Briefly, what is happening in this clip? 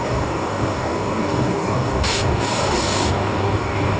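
An agate cabochon is held against the wet, spinning wheels of a motor-driven multi-wheel grinding machine, shaping and smoothing the stone.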